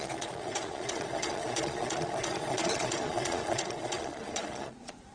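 Sewing machine stitching a seam at a steady, even pace, its needle strokes ticking rapidly, then stopping about four and a half seconds in.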